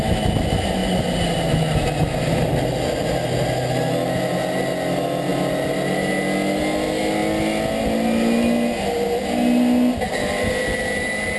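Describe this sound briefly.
Racing pickup truck's V8 engine heard from inside the cab at race speed, the pitch climbing through the gears and falling as it brakes and shifts down for corners, over steady road and wind noise.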